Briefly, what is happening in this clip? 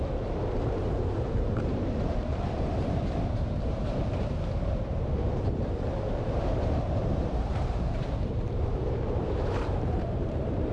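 Wind buffeting the microphone of a camera carried by a downhill skier, over the steady rush and scrape of skis on packed, groomed snow that swells and fades with each turn.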